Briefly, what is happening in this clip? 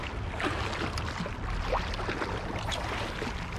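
Small waves lapping and splashing irregularly against a rocky seawall, over a steady low wind rumble on the microphone.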